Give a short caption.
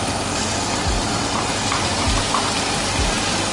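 Onion, garlic and freshly added chopped tomato sizzling steadily in hot oil in a stainless steel frying pan.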